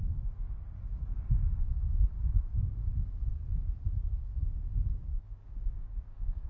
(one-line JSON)
{"title": "Sand Lake Park, McCollister Blvd, Iowa City, IA, USA - Terry Trueblood Ambient", "date": "2022-01-23 09:55:00", "description": "Ambient noise of wind and cars passing by at Terry Trueblood Recreation Area in Iowa City. Recorded on H4n Pro.", "latitude": "41.63", "longitude": "-91.53", "altitude": "195", "timezone": "America/Chicago"}